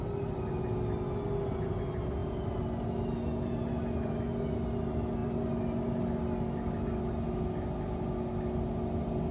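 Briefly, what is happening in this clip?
Kawasaki C151 metro train braking into a station, heard from inside the car.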